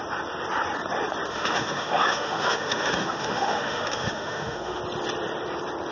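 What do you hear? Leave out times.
Rottweilers scuffling and playing in grass close by.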